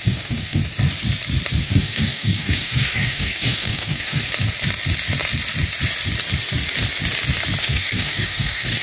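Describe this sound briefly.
Diced potatoes and sliced onion sizzling as they fry in a pan.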